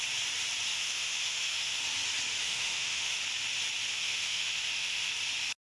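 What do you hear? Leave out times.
Potatoes and cauliflower sizzling as they fry in a metal pan, a steady hiss.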